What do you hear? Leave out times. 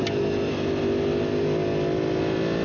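Twin-cylinder adventure motorcycle engine under way off-road, its revs rising and falling again and again with the throttle and gear changes.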